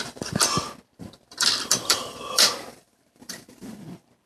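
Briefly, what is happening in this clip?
Hands handling a plastic DVD case and its disc: irregular clicks, taps and rustling as the case is opened and the disc is lifted out.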